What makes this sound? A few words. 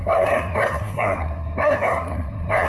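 dog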